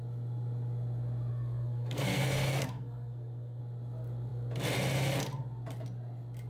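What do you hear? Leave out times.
Industrial lockstitch sewing machine stitching a zipper into a trouser fly. Its motor hums steadily throughout, with a few short clicks early on.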